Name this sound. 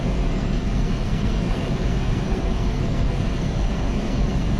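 machinery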